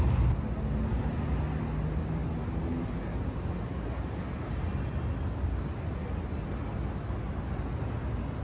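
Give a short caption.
City street traffic: a steady wash of passing vehicles.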